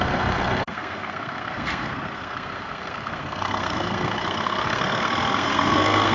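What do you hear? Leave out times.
Diesel tractor engines running in mud, across several clips.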